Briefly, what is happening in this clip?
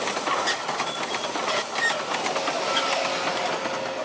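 A loud, steady rushing noise with scattered clicks and short high squeals.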